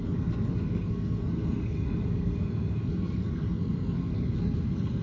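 Steady low rumble inside the cabin of a Boeing 737-800: its CFM56-7B turbofan engines and the airflow over the airframe. The aircraft is descending on approach with its flaps extended.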